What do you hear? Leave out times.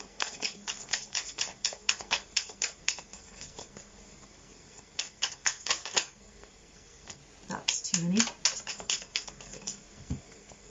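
Tarot cards being shuffled by hand.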